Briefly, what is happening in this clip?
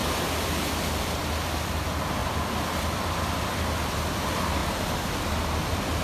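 Sea waves washing and swirling over rocks at the foot of a seawall, a steady rushing with a low rumble beneath.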